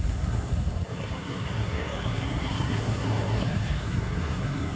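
Low, steady rumble of a motor vehicle engine running nearby, dropping in level abruptly about half a second in and then continuing evenly.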